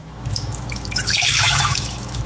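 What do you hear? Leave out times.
Water poured from a jug into a saucepan.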